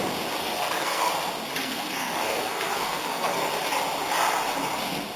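CNC plasma cutting torch firing its arc and cutting sheet metal: a loud hissing rush that starts abruptly and stops about four and a half seconds in, leaving a steady whine.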